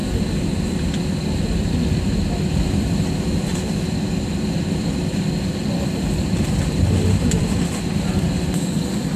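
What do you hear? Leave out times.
Steady rumble of a jet airliner taxiing, heard inside the passenger cabin, with a faint steady engine whine.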